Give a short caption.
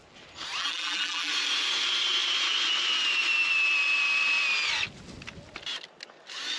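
Cordless drill running in two long runs, its whine sinking slowly in pitch under load as it screws an ice anchor into the ice at the shelter's corner. A few short crunching steps in the snow come before it.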